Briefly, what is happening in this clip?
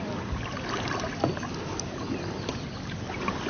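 Kayak paddling on calm water: faint dips, drips and small splashes from the paddle, with a few light knocks on the hull.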